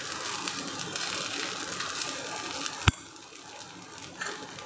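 Ghee sizzling as it is spread over a dosa on a hot iron tawa, a steady hiss. A single sharp click comes about three seconds in, after which the sizzle is quieter.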